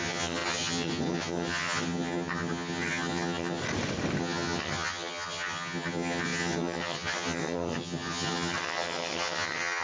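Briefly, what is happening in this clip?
Wind buffeting the microphone of a camera moving downhill on skis, mixed with the steady hiss and scrape of skis sliding over snow.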